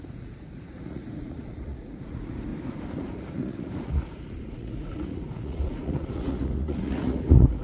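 Wind rushing over the phone's microphone and the hiss of sliding over snow, building as speed picks up, with a sharp knock near the end.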